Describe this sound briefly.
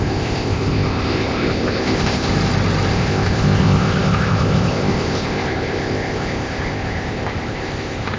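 Road traffic.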